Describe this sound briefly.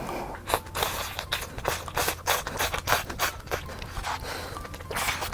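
Close-miked mouth sounds of a person eating chewy stir-fried udon noodles: wet chewing clicks and smacks in quick succession.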